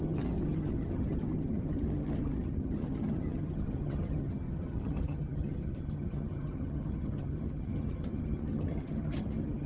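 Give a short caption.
Ford F800 grain truck's engine and road noise heard from inside the cab, the truck carrying a full load of shelled corn. The engine runs steadily under load.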